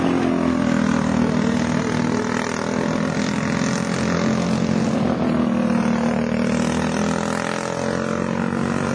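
Several racing go-kart engines running at speed as the karts lap the track, their pitch rising and falling through the corners and overlapping.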